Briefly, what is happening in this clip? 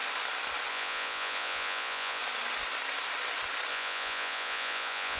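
Reciprocating saw with a carbide-tooth Milwaukee Torch blade cutting through a rusted steel leaf-spring U-bolt, running steadily.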